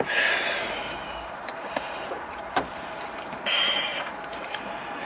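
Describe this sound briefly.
Handling noise of a phone and charging cable being fiddled with.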